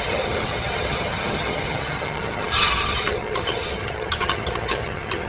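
A metal spoon scraping and knocking against the inside of a stainless steel mixer-grinder jar while ground lemon is scooped out, with a scrape about halfway through, then a run of irregular sharp clicks.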